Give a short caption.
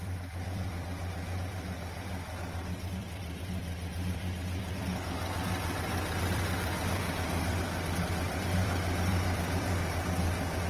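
Freshly rebuilt air-cooled VW 1679cc flat-four engine running at a fast idle on its first run after the rebuild.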